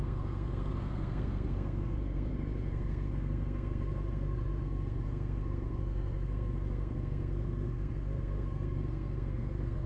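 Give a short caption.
Yamaha R6 inline-four sport-bike engine accelerating hard, its pitch rising several times as it pulls through the gears.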